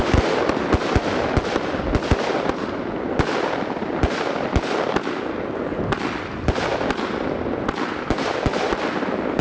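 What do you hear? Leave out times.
Weco Rockstar firework cake firing an unbroken barrage.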